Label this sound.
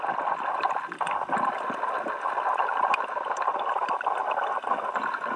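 running water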